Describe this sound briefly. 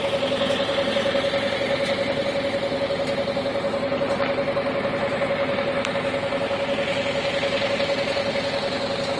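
Vehicle engine running with a steady, constant hum, and a few short clicks or knocks along the way.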